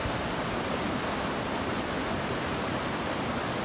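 Shallow mountain creek running over rocks and through a small cascade: a steady rush of water.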